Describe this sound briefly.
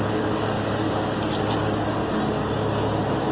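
Steady street traffic noise with an even low engine hum.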